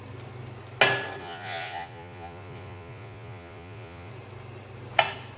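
Metal spoon stirring chopped vegetables in a pan over a faint sizzle, with a sharp ringing clank of metal on the pan about half a second in and another near the end. A steady low hum runs underneath.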